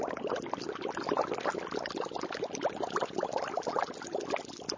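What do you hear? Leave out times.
Liquid bubbling and splashing in a dense, unbroken stream of small pops, at a steady level with no rhythm.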